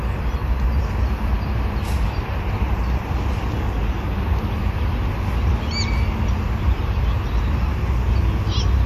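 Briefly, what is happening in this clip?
Distant freight train of intermodal trailer and container wagons rolling past, a steady low rumble.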